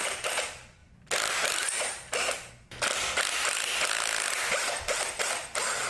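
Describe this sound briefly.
Black+Decker cordless drill/driver running in about five bursts.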